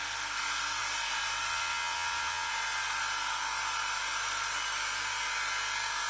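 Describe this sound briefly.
Oil friction test rig running under load: an electric motor spins a wheel against a part pressed onto it by a lever loaded with a 1 kg weight, the contact lubricated with Q8 Formula Advance 10W-40. It makes a loud, steady mechanical whine with several constant tones that holds unchanged throughout.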